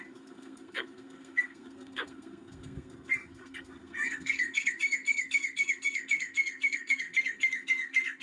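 Grey francolin calling: a few scattered sharp notes at first, then about halfway a loud, fast run of high whistling notes, about five a second, that keeps going. A steady low hum runs underneath.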